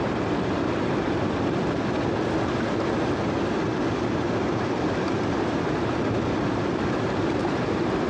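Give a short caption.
Potomac River water rushing over and around boulders in shallow rapids: a steady wash of running water.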